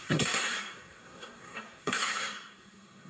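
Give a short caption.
Metal clanking: four separate knocks with a short metallic ring.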